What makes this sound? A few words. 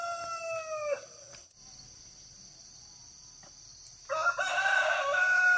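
rooster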